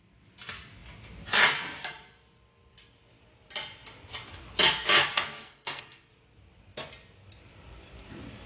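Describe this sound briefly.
Steel hardware clinking and clanking against a bare steel chassis frame as bolts, nuts and a bracket plate are handled and fitted.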